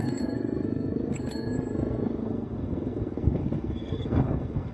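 Bicycle bell rung twice, once at the start and again about a second and a half later, the second ring hanging on for about a second. Under it, a steady rumble of wind on the microphone as the bicycle rides along.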